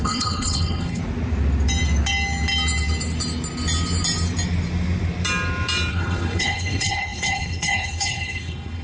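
Metal temple bells rung by hand, struck again and again in quick runs, with two or more bells of different pitch ringing on after each strike. A steady low rumble lies underneath.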